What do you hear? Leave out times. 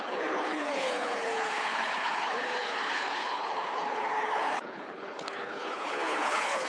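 Lexus LFA's naturally aspirated V10 engine driven hard on track, its high engine note repeatedly rising and dropping in pitch.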